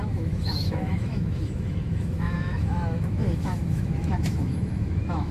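Steady low rumble of road and engine noise inside a moving vehicle's cabin, with faint snatches of other voices about halfway through and near the end.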